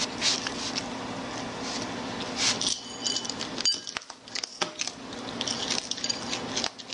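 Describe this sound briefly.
A raccoon foraging close to the microphone: an irregular run of crunches, clicks and scrapes as it picks up and eats dry kibble, its claws tapping and scraping on the hard floor and its paw pushing at a bowl. Underneath is a steady low hum.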